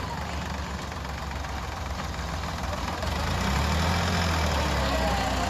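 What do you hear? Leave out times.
Sonalika DI 744 RX tractor's diesel engine idling steadily.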